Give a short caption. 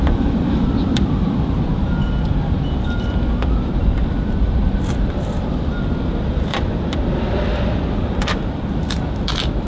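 Braided fishing line sawing back and forth behind chrome trunk-lid emblem letters, cutting through the adhesive: scattered small clicks and ticks.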